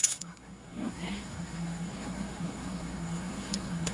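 A quick clatter of small hard objects clicking together at the very start, then a steady low hum with a few faint ticks.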